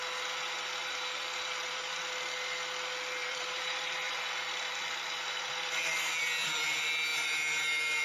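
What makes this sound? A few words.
angle grinder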